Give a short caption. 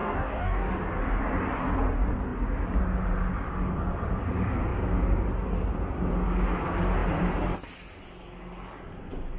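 Road traffic passing close by.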